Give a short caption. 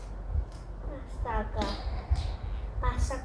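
Small plastic toy pieces clicking and tapping as a child's hands fiddle with them, with a few brief wordless vocal sounds from the child.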